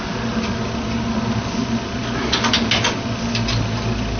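Keystrokes on a computer keyboard as a password is typed: a few scattered taps, then a quick run of several about two and a half seconds in, over a low steady hum.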